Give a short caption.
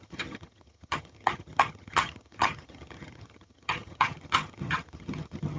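Safety matches struck again and again against the side of a matchbox, about a dozen short scrapes, until one catches and burns.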